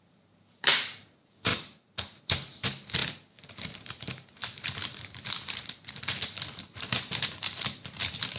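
Plastic marker pens clicking and clattering against each other as a hand rummages through them. A sharp click about half a second in, then a quick, uneven run of taps.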